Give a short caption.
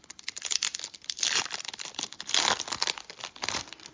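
Foil Yu-Gi-Oh! booster pack wrapper crinkling and being torn open by hand: a dense crackle of small snaps.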